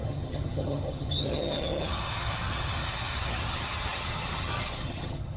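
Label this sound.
air brake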